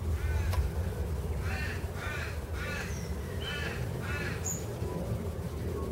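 A bird calling: a faint run of about five short, arched calls in quick succession, over a low steady background rumble.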